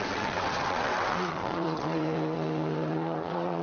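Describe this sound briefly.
Mitsubishi Lancer Evo 9 race car's turbocharged 2.0-litre four-cylinder engine under hard acceleration. The pitch climbs through each gear and drops at every shift. It grows louder as the car passes close and fades as it drives away, over several passes through the bends.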